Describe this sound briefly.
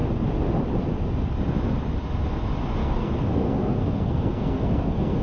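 Steady, loud wind rush buffeting the microphone of a scooter ridden near its top speed of about 90 km/h.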